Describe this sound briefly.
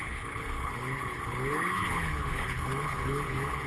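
Snowmobile engine running under way.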